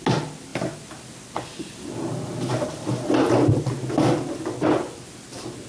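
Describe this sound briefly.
Skateboard hitting a concrete floor and a plywood board: sharp clacks of tail pops, board slaps and landings at uneven intervals, with rolling between them.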